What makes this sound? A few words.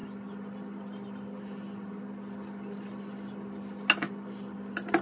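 plate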